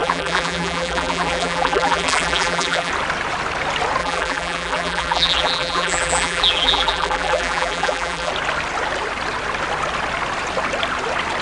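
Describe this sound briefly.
Shallow stream running, a faint steady water sound.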